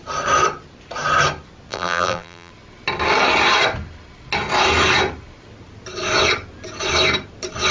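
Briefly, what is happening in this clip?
Flat hand file rasping back and forth over the cast metal body of a vintage Peugeot coffee grinder, taking off casting marks.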